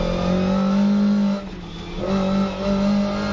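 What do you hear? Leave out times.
Lada VFTS race car's fully forged 1.6-litre four-cylinder engine, heard from inside the stripped cockpit, revving hard up and down repeatedly while lapping a track. Brief breaks in the note.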